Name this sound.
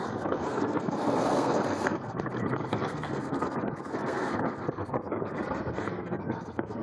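wind noise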